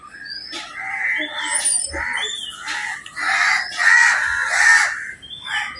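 A puppy whining in a run of short, high-pitched, rising-and-falling cries, thickest about three and a half to four and a half seconds in: distress whining at being left shut in its crate.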